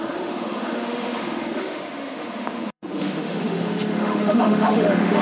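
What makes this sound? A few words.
vehicle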